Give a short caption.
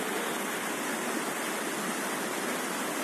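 Waterfall: a steady, loud rush of falling water, even throughout.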